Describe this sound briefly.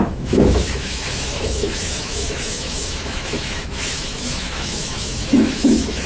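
Duster rubbing across a chalkboard, wiping it clean in a steady scraping hiss.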